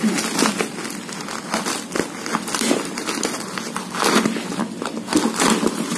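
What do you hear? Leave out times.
Black plastic and bubble-wrap parcel packaging crinkling and tearing as hands pull and cut it open, in irregular crackles throughout.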